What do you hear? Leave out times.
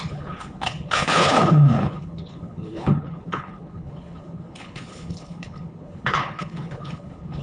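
Plastic cling wrap crinkling and rustling as it is stretched and pressed around the rim of a stainless steel bowl, over a steady low hum.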